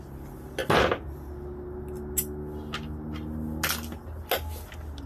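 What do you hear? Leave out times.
Cordless Milwaukee Fuel drill/driver backing screws out of a carburetor float bowl.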